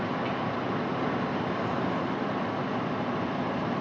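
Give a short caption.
Heavy diesel machinery running steadily.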